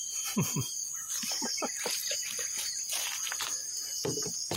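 Insects chirring steadily and high-pitched in the background, with faint scattered taps and rustles and two brief low sounds near the end.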